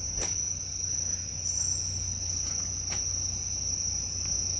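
Crickets trilling in the roadside forest: one steady, unbroken high-pitched note with a faint low hum underneath.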